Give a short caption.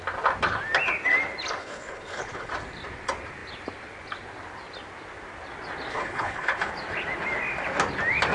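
Birds chirping in short bursts, with scattered small clicks and taps from hands working at the car's front grille and its screws.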